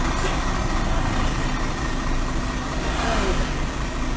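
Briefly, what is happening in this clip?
Car engine idling steadily in stopped traffic, with other vehicles passing close by.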